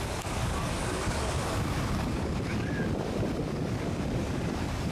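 Wind buffeting the microphone with a steady low rumble, over the wash of choppy waves breaking on the shore.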